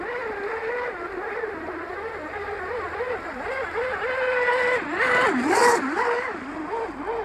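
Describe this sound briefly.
3200KV brushless motor of an RC hydroplane boat, running on a 14.4 V LiPo, whining steadily as the boat runs across the water. Its pitch wavers up and down over and over.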